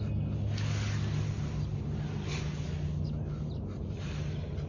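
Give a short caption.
A steady low engine drone.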